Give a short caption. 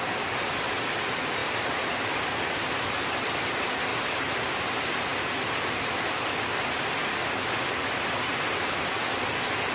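Rain falling steadily on a tin roof: a dense, even hiss with no single drops standing out.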